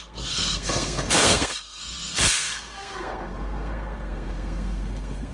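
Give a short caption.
Compressed air hissing in about five short bursts from a semi-trailer's air brake system.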